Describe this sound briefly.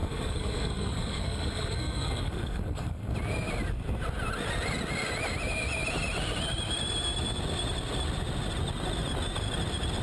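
Traxxas Summit RC truck's electric motor and gears whining as it drives across soft beach sand, heard from a camera riding on the truck, over a steady rushing noise.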